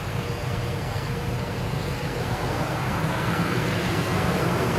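Steady low motor rumble, with a faint steady hum over it that fades out about halfway through.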